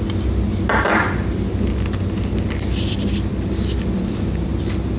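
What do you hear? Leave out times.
Small plastic makeup containers handled and twisted open.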